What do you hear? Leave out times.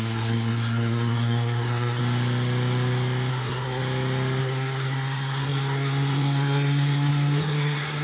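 A Mercedes-Benz W205 C200's turbocharged four-cylinder petrol engine, Stage 2 tuned with an Armytrix downpipe and exhaust, running under load on a chassis dynamometer.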